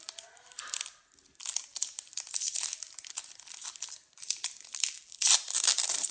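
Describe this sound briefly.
Pokémon booster pack's foil wrapper crinkling loudly as it is handled and torn open, in repeated bursts of crackling with brief pauses between them.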